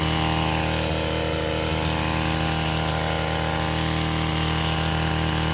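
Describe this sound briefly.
Stihl KM 131R KombiMotor's small four-stroke 4-MIX engine running steadily at near-constant speed, driving the FH-KM cutter-bar attachment while trimming bushes, with only slight swells in level.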